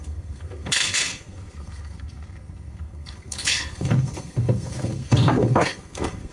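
Cutlery and plates clattering at a dinner table: a short burst about a second in, then several more clatters and soft knocks in the second half, over a low steady hum.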